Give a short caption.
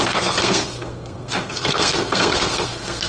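A paper instruction manual being unfolded and handled: quick rustling and light clicks in two spells, with a short pause and a single click between them.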